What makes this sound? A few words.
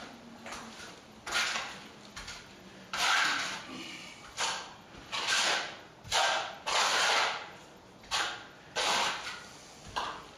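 plastering trowel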